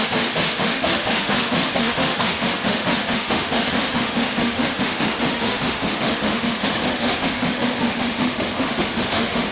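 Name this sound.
steam train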